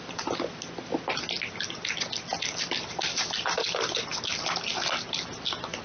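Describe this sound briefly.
A cat eating wet cat food off a paper plate: a steady run of small wet chewing and licking clicks. Several short, high mews from young kittens cut in.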